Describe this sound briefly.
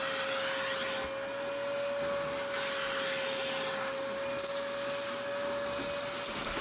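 Upright vacuum cleaner running with a steady whine over a rushing hiss as it is pushed across a shag rug, with scattered sharp crackles and rattles of crunchy debris being sucked up.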